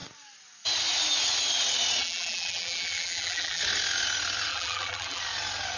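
Small angle grinder grinding a steel lawnmower blade clamped in a vise, taking metal off the heavier side to balance it. It starts abruptly about half a second in, and its whine slowly falls in pitch and fades.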